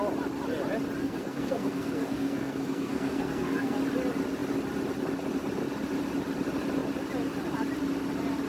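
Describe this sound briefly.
Motorboat engine running steadily at speed, with water rushing past the hull and churning in the wake.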